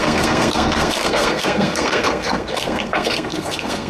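Hands scrubbing shampoo lather into a Bernese mountain dog's wet, thick coat: faint, irregular squelching and crackling of foam.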